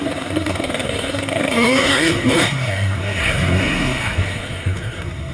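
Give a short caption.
KTM SX 105 two-stroke dirt bike engine, heard close from a helmet camera, revving up and down over and over as the bike is ridden around a motocross track.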